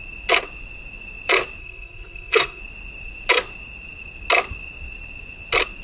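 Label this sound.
clock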